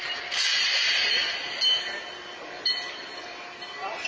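Steel horseshoes clanking in a large reverberant hall: three sharp metallic clanks a little over a second apart, each ringing on briefly, over a steady high hiss.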